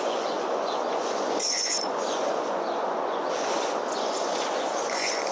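Steady outdoor background noise, with one short, high-pitched chirp about one and a half seconds in and a few light clicks near the end.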